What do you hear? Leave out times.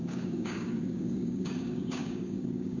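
A steady low motor hum, with several sharp clicks and knocks as the metal and plastic parts of an AMT clutch actuator are handled and fitted together.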